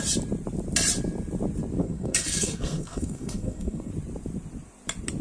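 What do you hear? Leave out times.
Metal spatula scraping and clinking against a black steel wok as a Thai omelet fries in hot oil: about a dozen irregular scrapes with a brief metallic ring, over a steady low rumble.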